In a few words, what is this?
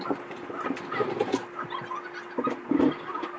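laughter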